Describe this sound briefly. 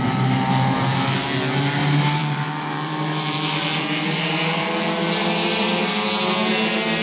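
Several Mazda rotary-engined race cars (RX-3 and RX-7s) running one after another through a corner. Their overlapping engine notes rise and fall in pitch as the cars slow into the bend and accelerate out of it.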